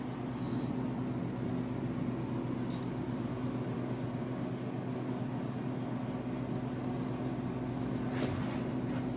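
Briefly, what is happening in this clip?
A steady machine hum from a running motor or appliance, at an even level throughout. A few light clicks and taps come from a wire soap cutter being handled.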